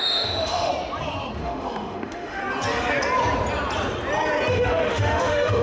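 A basketball dribbled on a hardwood gym floor, a series of low thumps in the second half, under spectators' voices and chatter in the gymnasium.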